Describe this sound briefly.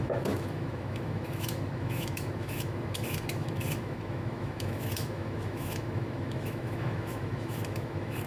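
Hand vegetable peeler scraping the skin off a raw beetroot in short, repeated strokes, over a steady low hum.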